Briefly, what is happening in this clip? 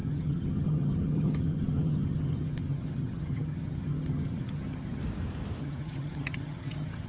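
Crocodile giving a low, continuous rumble from beneath the water, the vibration making the surface over its back shimmer.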